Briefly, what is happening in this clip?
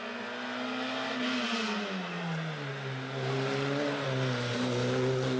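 Small Peugeot hatchback race car's engine revving hard, its pitch climbing and dropping again and again as it accelerates and slows between cones, with several sharp rev blips.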